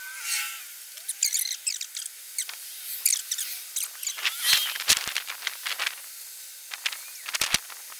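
Storm wind gusting through trees: a thin hiss broken by irregular rustles and crackles, with no low rumble.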